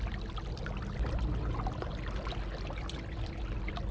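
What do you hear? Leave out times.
Water splashing and trickling as hands scoop fish about in a woven bamboo basket held in shallow water, with many small splashes.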